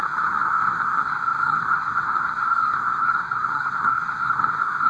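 A chorus of many cicadas buzzing together in one steady, unbroken drone.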